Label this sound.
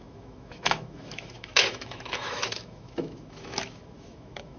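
magnetic balls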